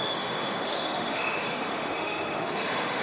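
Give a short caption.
Steady rushing of wind and rain inside the radar dome, with high squeaks and whistles that come and go several times.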